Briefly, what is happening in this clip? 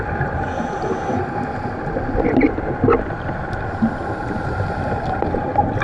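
Underwater sound through a waterproof action-camera housing: a steady muffled hum with scuba divers' exhaled bubbles hissing and gurgling now and then. Scattered sharp clicks.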